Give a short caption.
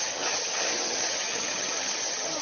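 Handheld hair dryer running steadily, its airflow blowing dust out of an open desktop computer case.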